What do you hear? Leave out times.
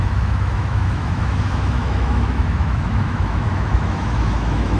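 Wind buffeting the microphone: a heavy, low rumble that slowly eases off.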